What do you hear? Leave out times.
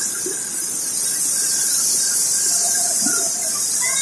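Steady hiss of rushing river water.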